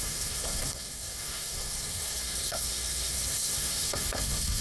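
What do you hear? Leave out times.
Finely chopped garlic sizzling in hot oil in a pan, with a utensil stirring it and clicking against the pan now and then. The garlic is just starting to brown lightly.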